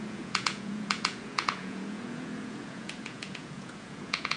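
Keypad buttons of a rugged MyPhone SOSPHONE (My112) feature phone clicking under the thumbs: pairs of clicks in the first two seconds, then a fast run of clicks, several a second, near the end.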